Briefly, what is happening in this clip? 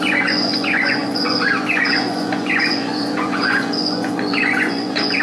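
Budgerigar chattering softly in runs of quick, short chirps. Under it are a steady, fast, high-pitched pulsing chirp and a low steady hum.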